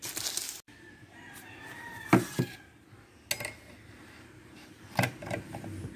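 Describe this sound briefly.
Clicks, clinks and knocks of a hex key and metal parts on a DeWalt DW5200 gasoline chainsaw as the bar nuts are undone and the guide bar is fitted onto the bar studs. A few louder, sharp knocks are spread through.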